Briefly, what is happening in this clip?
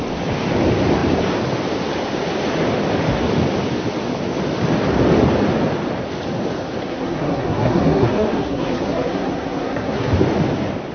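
Ocean surf washing and breaking, with wind on the microphone.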